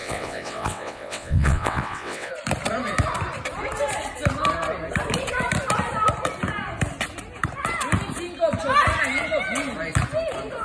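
Children's voices calling and shouting over one another on an outdoor court, with scattered thuds of a ball being hit and bounced. A loud low thump comes about one and a half seconds in.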